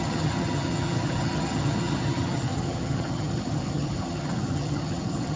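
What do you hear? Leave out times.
Hotpoint heat pump tumble dryer running: a steady low drone from its drum and fan motors with a constant high whine and a few faint ticks.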